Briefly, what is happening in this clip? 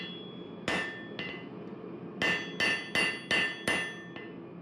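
Hand hammer striking a red-hot railroad spike on an anvil.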